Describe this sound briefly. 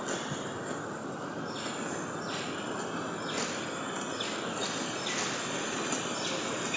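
Rural outdoor ambience: a steady high insect drone with many short clicks and chirps scattered through it.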